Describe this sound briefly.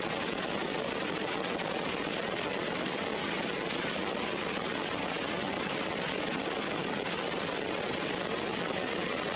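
Steady heavy rain falling on rocks and leaves, an even rushing hiss that does not change.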